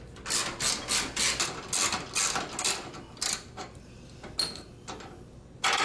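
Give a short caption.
Socket ratchet clicking faintly in several quick runs with short pauses as it unthreads a steering-plate mounting bolt on a riding mower.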